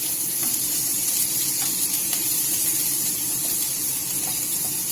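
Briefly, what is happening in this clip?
Sliced shallots sizzling in hot oil in a stainless steel frying pan, with crackles and scraping as a wooden spatula stirs them.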